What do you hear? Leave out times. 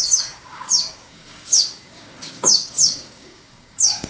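Squeaking toy mouse giving about twenty short, high squeaks that each fall in pitch, in clusters of two to five, as a cat bites and bats it. A few soft thuds of the cat's paws and body on the wooden floor come between them.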